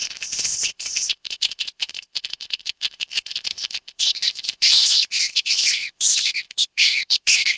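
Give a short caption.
Edible-nest swiftlet calls played as a swiftlet-house lure track.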